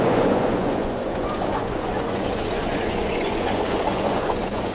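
Steady background noise with a low hum underneath and no distinct events.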